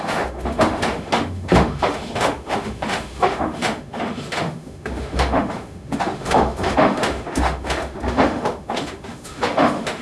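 Hands working a large batch of sweet bread dough on a work surface, making repeated irregular thumps and knocks.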